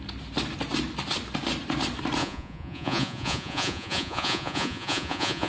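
Raw potato being slid back and forth across a plastic mandoline slicer's steel blade, a quick scraping cut about four times a second, with a short pause about halfway through.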